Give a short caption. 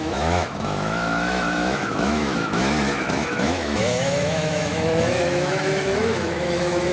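Several Hercules 125 cc military two-stroke motorcycles running, their engines revving up and down with overlapping rising and falling pitches as bike after bike passes.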